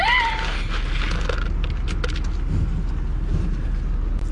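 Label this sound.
animal call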